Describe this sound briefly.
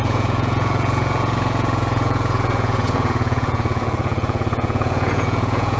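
ATV engine running at a steady throttle under way.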